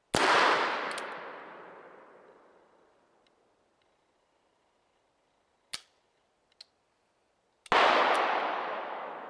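Two shots from a Pietta 'Buffalo' New Model Army black-powder percussion revolver with a 12-inch barrel, about seven and a half seconds apart, each followed by a long echoing tail. Between the shots come two sharp clicks, the hammer being cocked for the next shot.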